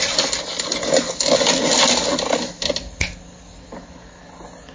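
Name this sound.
handling noise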